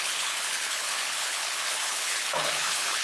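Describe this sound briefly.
Marinated chicken pieces sizzling as they fry in hot oil in a frying pan.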